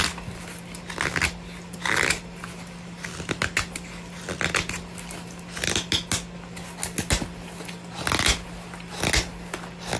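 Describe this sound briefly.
Mora 106 carving knife slicing shavings off an oak spoon blank.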